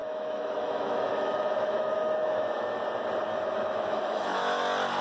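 Clarke American split-drum floor sander sanding a hardwood floor: a rough grinding noise with a steady whine over it. The motor's even hum comes back about four seconds in.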